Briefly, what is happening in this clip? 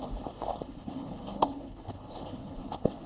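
German Shepherd mouthing and nibbling a puppy in play.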